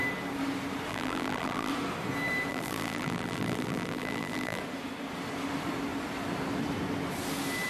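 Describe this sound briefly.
Robotic spot-welding cell at work.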